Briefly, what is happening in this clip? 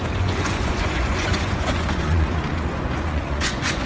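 Street traffic.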